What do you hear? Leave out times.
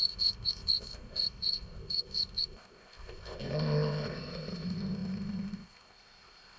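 Field cricket chirping.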